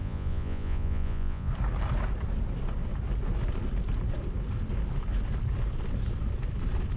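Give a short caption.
Steady, loud low rumble of wind buffeting the microphone, with a few faint brief swishes higher up now and then.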